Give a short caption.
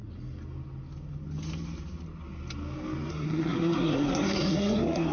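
A car accelerating past on the street.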